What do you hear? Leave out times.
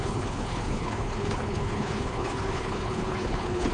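Cat 3406 diesel engine of a 1994 Ford L9000 truck running steadily as the truck drives along, with road and wind noise, heard from a camera on the hood.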